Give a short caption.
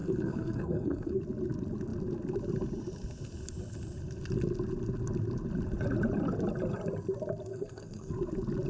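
Underwater recording of a scuba dive.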